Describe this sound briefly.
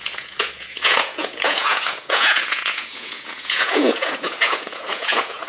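Inflated latex 260 twisting balloon being squeezed and twisted by hand into tiny pinch-twist bubbles: rubbery rubbing and crinkling of the latex.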